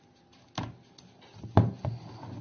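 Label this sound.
kitchen utensils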